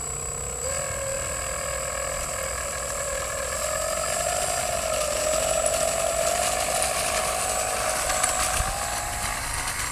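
FMS P-40 RC warbird's NTM Prop Drive 50-50 brushless motor spinning a 14x12 APC two-blade propeller on 5S through its takeoff run: a steady whine with a thin high tone above it, its pitch wavering and climbing as the throttle comes up and stepping higher near the end, growing slowly louder.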